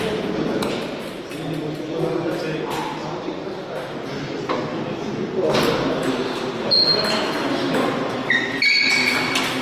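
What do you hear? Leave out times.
Table tennis ball being struck back and forth by bats and bouncing on the table: sharp, short, high pings that come in several short runs of hits, with pauses between points. Crowd chatter from the hall runs underneath.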